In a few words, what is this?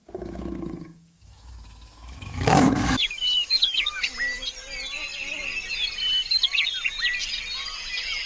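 leopard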